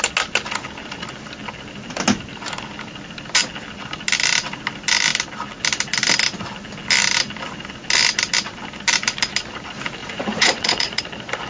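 Setting knob of a JVC Videosphere flip clock being turned by hand: ratcheting clicks from the setting mechanism in short bursts about once a second, with the number flaps turning over as the time advances.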